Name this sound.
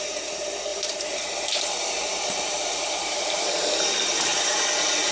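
water tap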